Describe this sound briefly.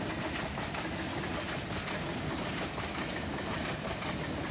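Loaded freight wagons rolling past close by at speed: a steady, loud rolling noise of steel wheels on rails, with a continual clicking as the wheels cross the rail joints.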